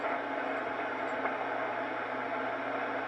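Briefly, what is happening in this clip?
Steady static hiss from the speaker of a Swan 350 tube ham transceiver as its main dial is tuned across a band with an antenna connected.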